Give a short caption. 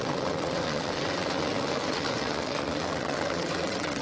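Tractor engine running steadily, driving a wood chipper.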